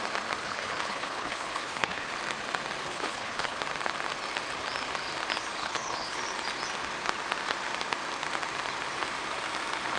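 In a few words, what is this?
rain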